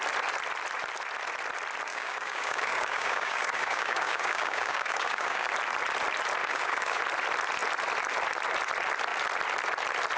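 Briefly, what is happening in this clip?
A crowd applauding steadily.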